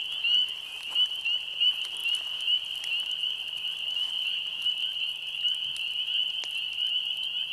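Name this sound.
frogs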